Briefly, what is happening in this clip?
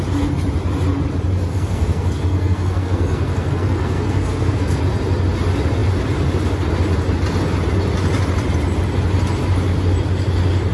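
Freight train of loaded welded-rail flatcars rolling past: a steady rumble of steel wheels on the rail under a low drone, both slowly getting louder as a diesel locomotive at the far end of the train draws nearer.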